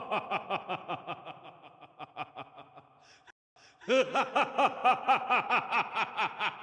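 A creature's voice cackling in a long run of quick, even laughs that fade away. After a brief pause a little under three and a half seconds in, a second loud cackle starts and trails off.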